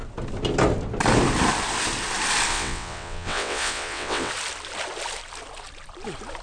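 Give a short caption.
A person jumping off a pontoon boat deck into a lake.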